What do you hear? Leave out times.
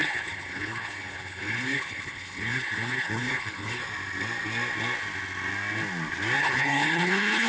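Snowmobile engine revving up and down over and over as the sled is ridden through snow.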